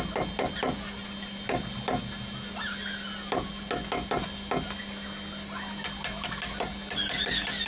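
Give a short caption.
Hammer striking a chisel to carve a soft natural-stone (paras) relief panel.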